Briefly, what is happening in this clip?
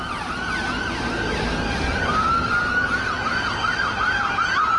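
Several ambulance sirens sounding at once, their rising and falling sweeps overlapping: slow wails.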